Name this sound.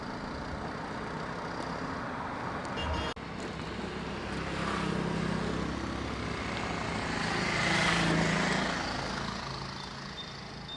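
cricket bat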